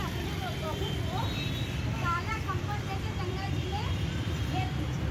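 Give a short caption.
Several women's voices chattering at once, none clearly in front, over a steady low rumble.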